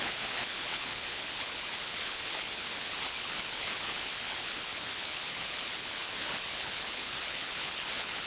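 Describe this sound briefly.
Steady, loud rushing noise of wind and spray over the microphone of a mast-mounted action camera on a windsurfer under sail.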